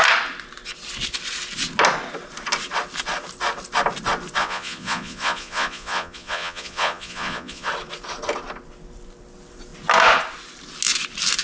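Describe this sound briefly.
Hex tools loosening a motorcycle's front brake caliper bolts.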